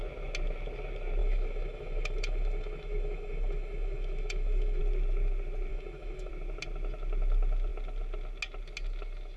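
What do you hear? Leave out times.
Race car heard from its onboard camera as it slows and rolls to a stop.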